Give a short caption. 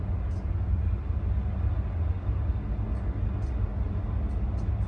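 Steady low rumble of a Coastguard search-and-rescue helicopter hovering close by as a winchman is lowered on its cable.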